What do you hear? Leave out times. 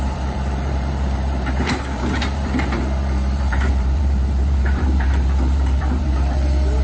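Hydraulic excavator's diesel engine running steadily as the machine digs a ditch in wet soil, with a few knocks and scrapes of the bucket.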